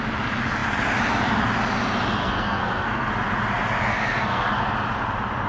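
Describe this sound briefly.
Road traffic passing on a street: several vehicles go by one after another, each swelling and fading, over a steady low engine hum.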